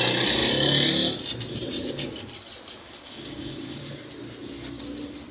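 Cat grooming itself: a soft rustle of fur, then quick rasping licks of its tongue, about six a second, in one loud run and a lighter run near the end.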